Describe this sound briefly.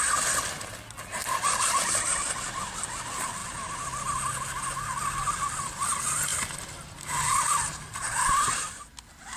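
WLtoys 12428 radio-controlled off-road truck driving over dirt: its small electric motor and gears whine, and its tyres scrape the ground. The sound keeps swelling and easing with the throttle.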